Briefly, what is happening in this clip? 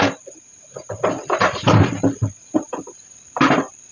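Handling noise of wiring work on a switchboard: irregular clicks and knocks of plastic parts, wires and a screwdriver being handled.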